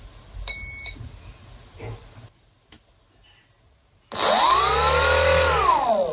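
A ZOHD MK2 30A ESC sounds a short beep about half a second in. From about four seconds in, the brushless motor spins the propeller up and back down over roughly three seconds, its pitch rising then falling, with a high steady whine from the ESC above it.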